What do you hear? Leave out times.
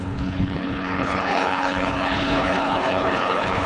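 Paramotor engines and propellers droning overhead as powered paragliders fly past. The several-toned drone runs steadily and shifts slowly in pitch as they move.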